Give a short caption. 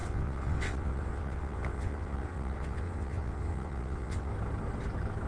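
A vehicle travelling along a rough road: a steady, loud low rumble of engine and road noise, with scattered sharp rattling clicks throughout.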